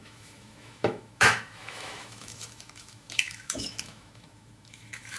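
An egg cracked with two sharp taps, then its shell pulled apart by hand and the raw egg dropping into a ceramic bowl, with a few light handling clicks near the end.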